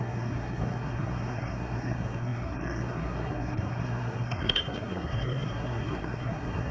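Steady background hum in a lab room, with a light click right at the start and another about five seconds in as plastic conical tube caps are unscrewed and put down on the bench.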